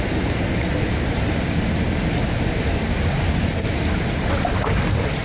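Steady rush of river water and wind. A few faint short clicks come about three and a half to four and a half seconds in, as a fish is hooked.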